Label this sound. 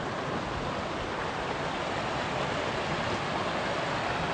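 stream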